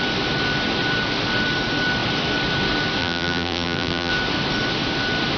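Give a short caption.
Steady machine noise of a turntable stretch wrapper at work wrapping a pallet in stretch film, amid packing-plant machinery: an even hiss with a steady high whine.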